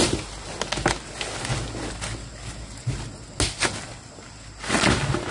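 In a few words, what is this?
tableware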